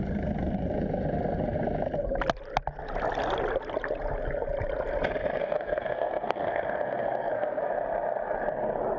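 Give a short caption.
Boat engines droning steadily, heard underwater through a GoPro housing, with the pitch sliding now and then.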